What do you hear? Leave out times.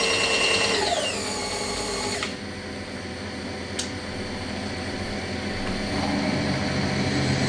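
Milling machine spindle running a quarter-inch twist drill down into a metal workpiece, a steady machine hum with the drill cutting.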